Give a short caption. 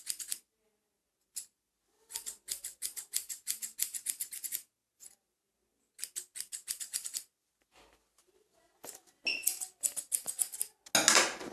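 Grooming scissors snipping rapidly through a schnauzer's leg hair, in quick runs of cuts broken by short pauses.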